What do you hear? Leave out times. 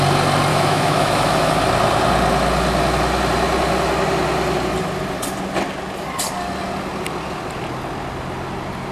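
Mitsubishi Fuso Aero Midi KK-MJ27HL bus's diesel engine pulling away from a stop and accelerating.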